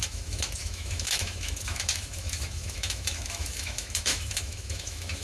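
Fire burning, with irregular sharp crackles and pops over a steady low roar.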